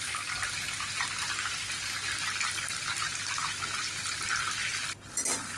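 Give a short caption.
Marinated chicken pieces deep-frying in hot oil: a faint, steady sizzle and crackle of bubbling oil.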